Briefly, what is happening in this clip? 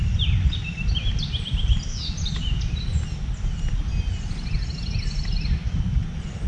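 Several songbirds singing and chirping in short rising and falling notes.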